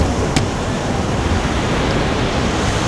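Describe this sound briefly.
Fireworks shells bursting.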